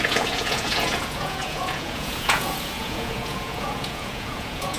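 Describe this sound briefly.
Hot, freshly boiled spinach draining in a bamboo basket: a steady sizzling, dripping hiss of hot water and steam, with scattered sharp ticks and crackles.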